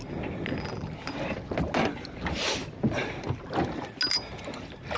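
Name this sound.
fish splashing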